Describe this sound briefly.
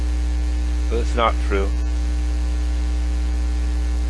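Steady electrical mains hum in the sermon's audio feed.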